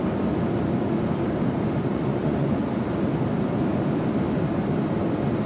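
Airliner cabin noise in cruise: a steady, deep rush of airflow and engines, unchanging throughout.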